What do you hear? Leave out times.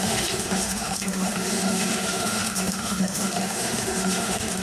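Bathroom sink faucet running steadily, with hands being rinsed and rubbed in the stream of water.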